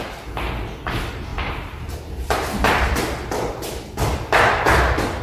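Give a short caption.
Footsteps walking away across a large, echoing hall, growing fainter.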